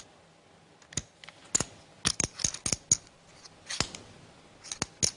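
Poker chips clicking together as they are handled at the table: a string of sharp, irregular clicks in small clusters.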